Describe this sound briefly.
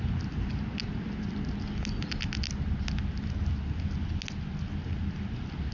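Eastern chipmunk chewing seeds close to the microphone: sharp, irregular crunching clicks, often in quick clusters.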